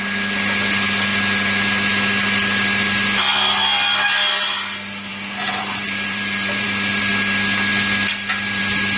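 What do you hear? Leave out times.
Table saw running and cutting pine strips, a steady motor hum under the hiss of the blade in the wood.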